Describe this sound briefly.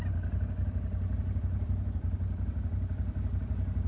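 ATV engine running steadily at an even speed, a constant low drone.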